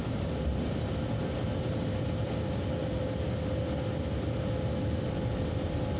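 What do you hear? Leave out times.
Train running along the track: a steady low rumble of wheels on rails with a steady hum underneath, and a few sharp clicks.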